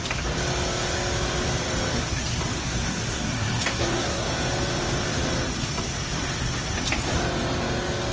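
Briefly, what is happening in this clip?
Strobel KA-ED automatic roll-padding machine stitching a lapel.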